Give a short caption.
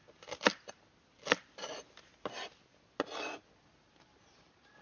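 Cleaver chopping green beans on a plastic cutting board.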